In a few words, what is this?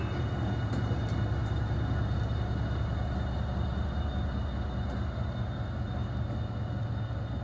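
diesel locomotive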